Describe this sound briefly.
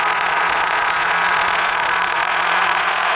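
HPI MT2 nitro RC truck's small two-stroke glow engine running at high revs: a high-pitched whine that rises and falls in pitch with the throttle.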